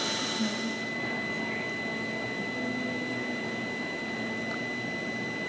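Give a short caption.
Steady hiss with a thin high whine from a small motor or fan.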